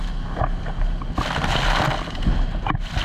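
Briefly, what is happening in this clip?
23-foot sport-fishing boat running at speed through choppy sea: a steady engine drone under the rush of water along the hull.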